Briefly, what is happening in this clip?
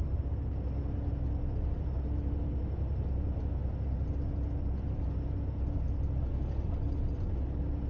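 Steady low rumble of a car driving along.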